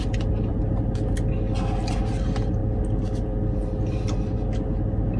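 Red plastic spoon scraping and clicking in a paper Dairy Queen Blizzard cup, a few soft scrapes scattered through, over the steady hum of a car's cabin.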